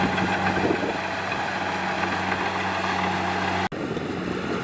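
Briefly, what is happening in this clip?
Kubota DC70 Plus rice combine harvester running steadily while cutting and threshing.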